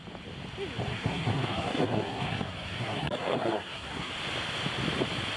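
Wind buffeting the microphone, over small waves washing in shallow water.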